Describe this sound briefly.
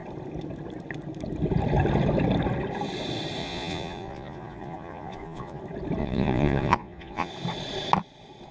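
Scuba diver breathing through a regulator underwater.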